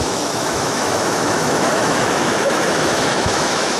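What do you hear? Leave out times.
Ocean surf breaking and washing up a sandy beach, the rush of water swelling and fading with each wave.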